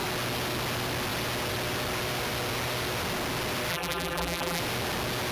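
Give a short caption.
Radio-controlled Cessna Skywagon model's motor and propeller in steady flight, picked up by a camera on the plane itself: a loud, steady drone under a dense rushing hiss.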